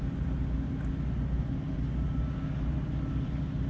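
Steady low hum of a large ship's engine running, an even drone that does not change.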